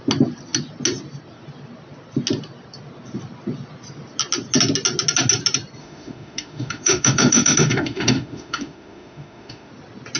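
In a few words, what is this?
stopcock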